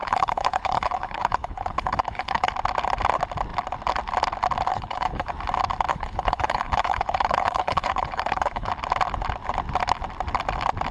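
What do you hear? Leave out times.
Steady rushing wind and road noise from a road bicycle's handlebar camera riding at sprint speed, with a fast, constant clicking rattle throughout.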